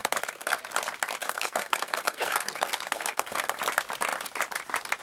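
Audience applauding, with many hands clapping steadily and irregularly.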